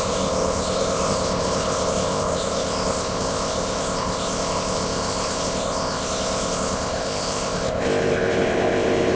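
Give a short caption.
Titan AirCoat air-assisted airless paint sprayer in use: a high hiss of spraying from the gun over the machine's steady mechanical hum.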